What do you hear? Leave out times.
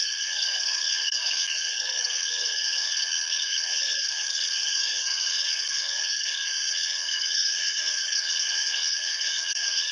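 Dense night chorus of insects: several unbroken high-pitched trills layered together, one of them pulsing rapidly.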